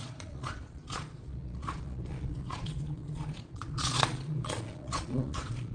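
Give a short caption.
A person biting and chewing crunchy food, with many sharp crunches at an uneven pace over a low chewing rumble.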